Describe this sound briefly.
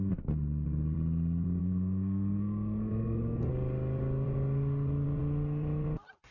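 An engine accelerating.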